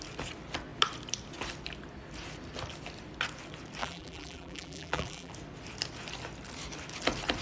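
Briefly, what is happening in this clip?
Scattered small clicks, taps and rustling from hands handling takeout food containers and chopsticks.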